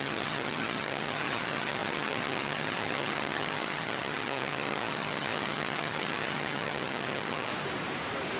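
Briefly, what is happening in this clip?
Steady, even hiss of static with no other sound: the broadcast's audio feed has dropped out.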